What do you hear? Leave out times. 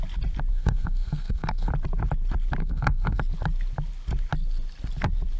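A QK Tasman Express sea kayak under way, with water splashing and slapping around the hull in many quick, irregular strikes over a steady low rumble of wind on the microphone.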